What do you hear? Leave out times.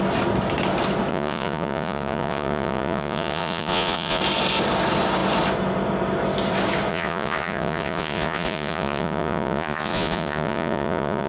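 Epson L4160 ink-tank printer printing a status sheet with a nozzle-check pattern: a steady mechanical whir broken by a few sharp clicks as the page feeds through and is pushed out onto the tray.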